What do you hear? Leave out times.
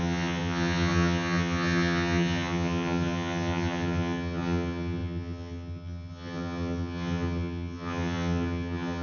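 Monster truck engine running loud as the truck drives around the dirt track.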